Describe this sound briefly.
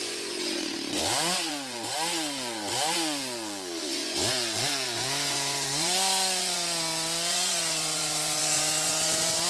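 Two-stroke Stihl chainsaw cutting into a large tree trunk.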